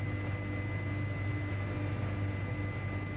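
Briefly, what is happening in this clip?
Induction heat treatment line for steel pipe running: a steady, loud machinery hiss with constant whining tones, the strongest one high-pitched.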